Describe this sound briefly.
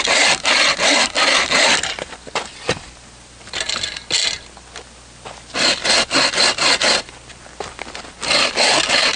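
Wooden-frame bow saw cutting through a branch.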